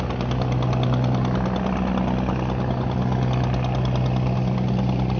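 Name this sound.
boat engine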